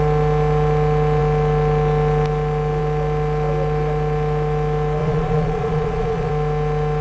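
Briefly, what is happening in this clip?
Steady electrical mains hum and buzz on the sound feed: a low drone with higher buzzing tones above it, unchanging in pitch.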